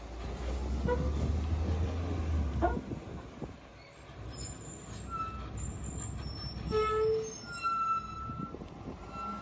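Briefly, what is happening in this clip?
Mack MR garbage truck's diesel engine running as the Leach rear-loader packer works.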